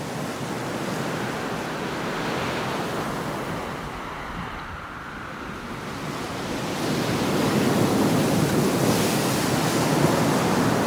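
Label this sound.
rushing noise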